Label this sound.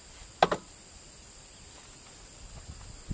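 drill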